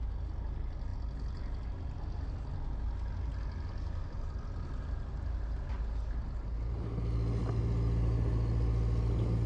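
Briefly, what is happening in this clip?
A steady low rumble.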